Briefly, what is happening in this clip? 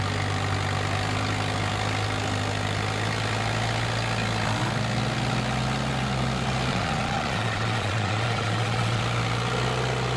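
Small Allis-Chalmers tractor engine running steadily under load as it pulls a weight-transfer sled.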